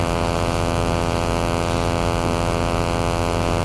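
Steady electrical mains hum: a constant buzz made of many evenly spaced overtones, unchanging throughout.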